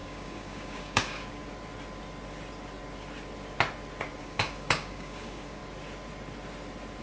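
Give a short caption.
Bread dough being kneaded by hand on a floured wooden board.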